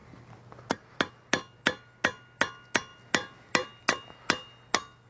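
A rapid, even series of sharp strikes, about three a second, starting about half a second in, each leaving a brief ringing tone, like metal being tapped with a hammer.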